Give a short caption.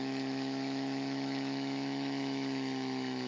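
Portable fire pump's engine running hard at high revs, driving water out to the attack hoses.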